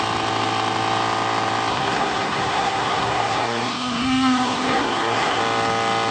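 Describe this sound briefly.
Parkside PADM 1250 planer-thicknesser running and surface-planing an oak block at a 2 mm cut depth, its motor and cutter head giving a loud, steady whine.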